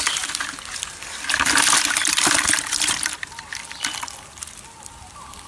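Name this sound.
fish splashing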